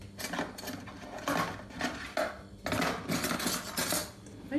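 Kitchenware clinking and knocking against a stainless steel pot: a string of separate clicks, with a denser clatter about three to four seconds in, as the chocolate pudding is readied to be poured into glasses.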